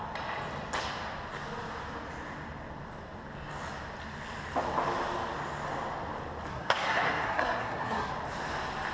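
Ice hockey play: skate blades scraping the ice, with sharp clacks of stick and puck, the loudest about six and a half seconds in, another about half a second in.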